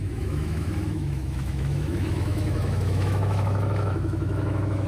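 GMC Sierra single-cab pickup's engine accelerating as the truck pulls away, growing louder to a peak about three seconds in.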